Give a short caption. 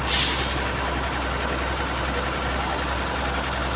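Heavy diesel machinery engine running steadily at idle.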